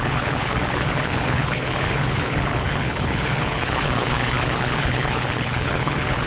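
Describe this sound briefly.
Hexacopter's six electric motors and propellers running in flight, heard close up: a steady multi-tone hum with a rushing airflow noise that swells and eases several times.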